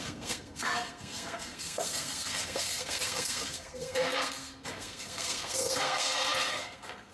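Stainless steel dog food bowl clanking and clattering on a tiled floor as a large dog eats from it: several sharp metallic clanks that ring briefly, then a longer, louder ringing clatter near the end.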